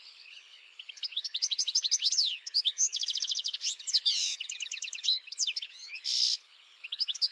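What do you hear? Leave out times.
European goldfinch singing.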